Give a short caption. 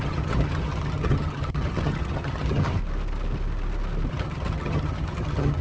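Steady heavy rain with a low rumble underneath.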